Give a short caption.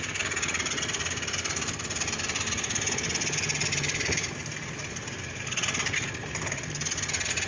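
Scroll saw's reciprocating blade cutting curves in a thick board, a steady buzzing rasp that drops quieter for a few moments several times as the cut eases off.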